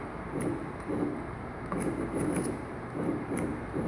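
A pair of small stepper motors turning together in short, faint bursts, a soft buzz coming and going about every half second to a second, with a few light clicks, as they are jogged back the other direction.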